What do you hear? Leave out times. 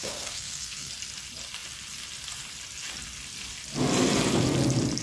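Steaks frying in a cast iron skillet on a wood cook stove, a steady sizzling hiss.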